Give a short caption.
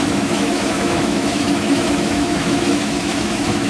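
Vintage KitchenAid Superba KDS-15 dishwasher running its wash: steady spraying and splashing of water inside the tub, beating on the clear plastic sheet that stands in for the door, over a steady hum from the wash motor and pump.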